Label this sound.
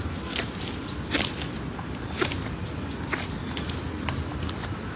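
clicks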